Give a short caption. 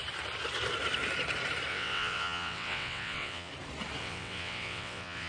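Twin electric motors and gearbox of a toy 1:12 RC monster truck whining as it drives over rock. The whine swells louder and eases off as the throttle changes.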